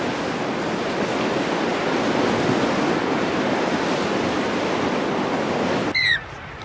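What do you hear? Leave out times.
Ocean surf washing steadily.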